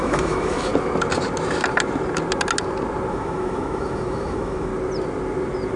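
Boeing 787 Dreamliner's jet engines running steadily on the ground, a steady hum under a noisy rush, with several sharp clicks about one and a half to two and a half seconds in.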